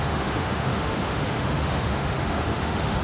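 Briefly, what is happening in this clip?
Blakiston Falls and its creek.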